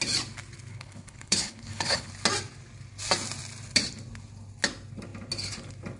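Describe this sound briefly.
Meat and bok choy stir-frying in a stainless steel wok, sizzling steadily as a metal spatula stirs and scrapes them.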